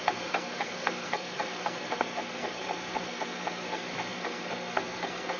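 Commodore 1541 floppy drive formatting a disk with a fast-format program: the read/write head steps track by track, clicking about four times a second over a faint steady hum.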